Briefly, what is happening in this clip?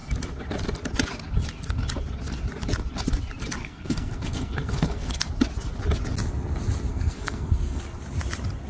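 Someone walking on a concrete sidewalk pushing a pet stroller.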